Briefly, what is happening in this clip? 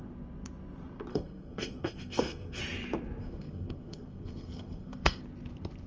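Gloved hands sliding a trading card in a plastic sleeve into a rigid plastic holder: soft rustles, scrapes and light clicks.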